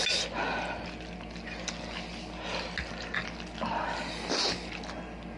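Eating sounds of instant noodles being slurped and chewed, with wet mouth noises. A couple of sharp clicks of forks against plates at the start, a few more soft clicks later, and a short slurp just before the end.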